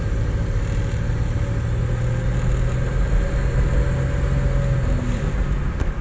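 Turbocharged Buick 3800 L36 V6 running steadily as the car drives along, heard from inside the cabin. Near the end the engine note steps up and gets louder.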